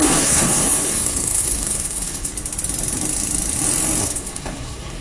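Bicycle drivetrain turning on a repair stand: the chain runs over the absoluteBLACK 32T oval chainring while the rear hub's freewheel pawls click rapidly as the wheel spins. The sound eases off near the end.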